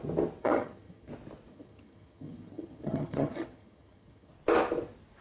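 Cable handling at the back of a dxb BL8000 power amplifier: an XLR male plug knocking against the chassis and being pushed into the channel B input socket, a string of short knocks and clicks with the sharpest one about four and a half seconds in.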